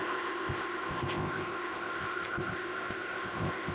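Steady mechanical hum of a running room appliance, with constant tones over an even hiss. Two faint ticks come about a second apart near the middle.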